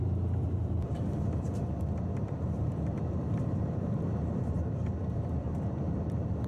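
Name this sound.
vehicle interior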